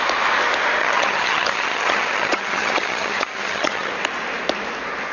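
Audience applauding after a point, with several sharp single claps standing out from the general clapping; the applause thins out toward the end.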